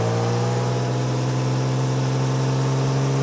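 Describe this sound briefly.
Honda CBX1000's inline-six engine through a loud aftermarket Marving exhaust, heard from on board.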